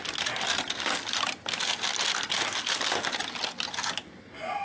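Thin foil wrapper crinkling in quick, irregular crackles as it is peeled off a small chocolate, stopping about four seconds in.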